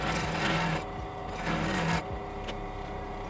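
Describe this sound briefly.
Bench drill press running, a larger bit cutting into a metal model part to enlarge pre-drilled holes.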